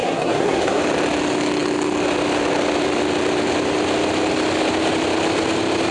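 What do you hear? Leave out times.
Moto Morini 350 V-twin racing motorcycle engine running hard at fairly steady revs, its pitch rising slowly as it pulls in a held gear, over a loud steady rush of noise.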